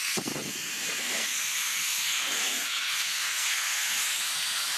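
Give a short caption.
Snowmaking guns running: a loud, steady jet-like hiss of compressed air and water.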